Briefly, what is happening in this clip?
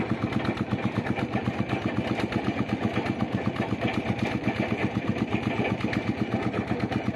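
Engine of a water-well boring machine running steadily, with a fast, even beat.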